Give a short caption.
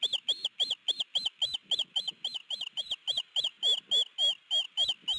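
Osprey alarm calling.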